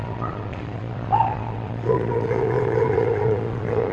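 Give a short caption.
A dog yipping.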